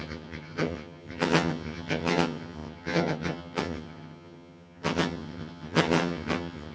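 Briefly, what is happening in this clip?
Aerial fireworks display.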